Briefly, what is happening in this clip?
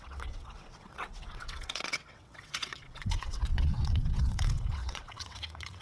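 Siberian Husky chewing and crunching raw meat, with many short, sharp crunches and jaw clicks.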